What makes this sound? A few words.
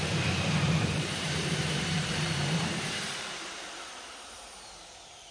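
drill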